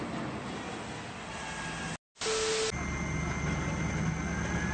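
The fading rumble and noise left after a steel roof frame collapses. After a brief break with a short tone and hiss about two seconds in, a wheel loader's diesel engine runs steadily with a low hum.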